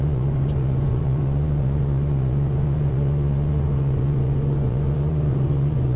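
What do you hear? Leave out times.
Helicopter heard from inside the cabin: a steady drone of engine and rotors with a strong low hum.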